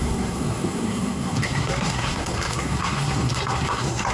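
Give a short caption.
Panko-breaded pork cutlets deep-frying in hot oil, sizzling and crackling with many small pops.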